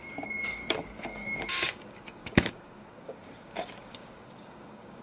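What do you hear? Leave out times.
Clicks and knocks of hardware being handled as a tower CPU cooler is worked loose and lifted off a motherboard.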